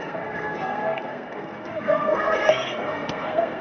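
Echoing background chatter of spectators and coaches in a large arena, with a louder shout from one voice about two and a half seconds in and a single sharp click shortly after.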